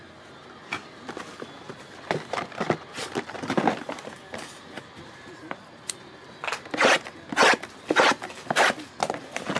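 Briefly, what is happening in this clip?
Plastic wrapping on a 2021-22 O-Pee-Chee Platinum hockey blaster box and its card packs crinkling and tearing as they are opened by hand, in irregular bursts.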